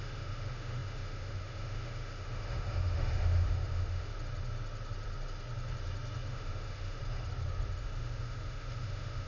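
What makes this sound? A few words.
engine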